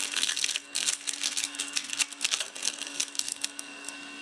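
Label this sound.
card pack wrapper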